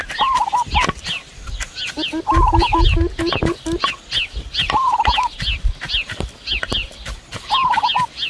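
Pestle pounding in a clay mortar, a dull knock roughly once a second, while birds call throughout with repeated short descending chirps and a warbling call every two to three seconds.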